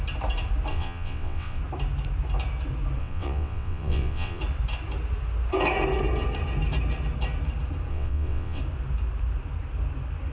Sabrina Footbridge, Worcester, UK - Sabrina Bridge
The Sabrina Footbridge is cantilevered and when warm expands and scratches the eastern end against the concrete as people walk making the structure shake slightly. This was captured with a very inexpensive contact microphone clamped to the handrail at the point where the sound is produced. MixPre 3.
23 June 2019, ~13:00